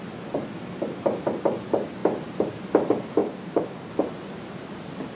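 Dry-erase marker writing on a whiteboard: a quick run of short, separate strokes, about three or four a second, that stops a little over three and a half seconds in.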